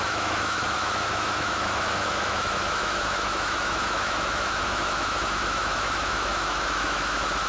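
Brush cutter running steadily at high speed, its tipped saw blade cutting into a wooden board. There is a constant high whine over a broad hiss.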